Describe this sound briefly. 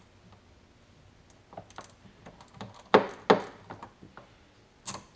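Hand socket ratchet clicking in short runs while fasteners on a jet ski's exhaust pipe are worked loose.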